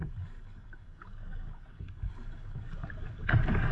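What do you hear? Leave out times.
Kayak paddling heard from the kayak's deck: irregular splashes of paddle strokes and water lapping against the hull.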